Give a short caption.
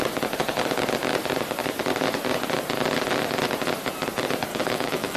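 A long string of firecrackers hung from a fireworks balloon, popping in rapid, unbroken succession as a dense crackle.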